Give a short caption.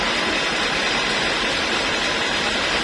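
Homemade band sawmill running steadily with its blade idling, not cutting: an even mechanical drone with a few held whining tones.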